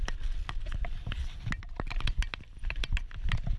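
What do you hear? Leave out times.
Mountain bike ridden fast down a dirt forest trail: tyres rolling over dirt and roots, with a constant stream of rattles and knocks from the bike over the bumps and a heavy low rumble of wind on the camera microphone.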